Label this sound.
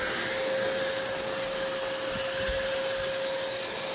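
canister vacuum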